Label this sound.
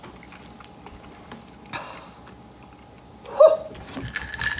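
spoon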